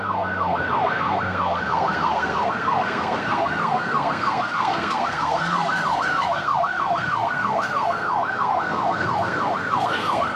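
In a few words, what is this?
police siren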